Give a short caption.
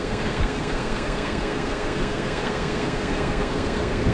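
Steady launch-pad noise around a fully fuelled Falcon 9 rocket in its final countdown, with a low rumble, wind on the microphone and a faint steady hum.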